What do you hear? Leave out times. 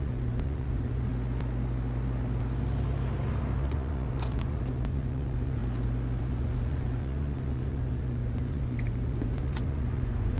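A steady low hum runs throughout, with a few faint light clicks and taps as thin laser-cut wooden pieces are handled and set onto a wooden base.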